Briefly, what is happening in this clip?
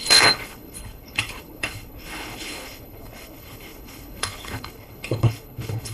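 Hand-disassembly of a sewing machine motor on a workbench: a screwdriver working on the motor, small parts and tools handled and set down, making scattered clicks and scrapes.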